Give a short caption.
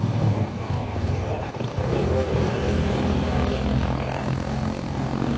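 Engine hum and road noise of a vehicle driving along a city road, with passing traffic, heard from the moving vehicle.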